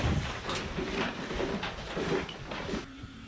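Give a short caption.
A wheelbarrow load of dusty rubbish tipped into a rusty metal trailer.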